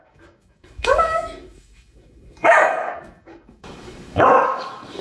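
Samoyed barking three times, about a second and a half apart; the first bark is softer, the last two sharper and louder.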